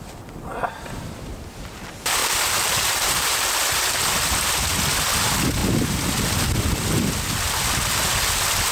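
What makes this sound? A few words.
waterfall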